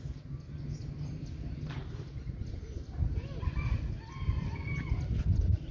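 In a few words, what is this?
rooster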